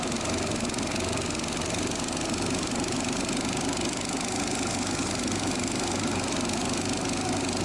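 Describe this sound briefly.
Albatros motorized snow tow (motosobaka) engine running steadily as it pulls a sled through snow.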